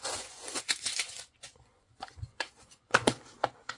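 Paper wrapping torn and peeled off a cardboard tube, a rustling tear for about a second and a half. It is followed by a handful of sharp clicks and knocks as a small plastic pen box is handled and opened.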